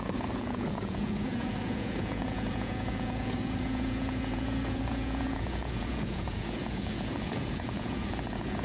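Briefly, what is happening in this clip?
Car driving on a rain-soaked road, heard from inside the cabin: a steady engine hum under a constant rush of tyre, rain and wind noise.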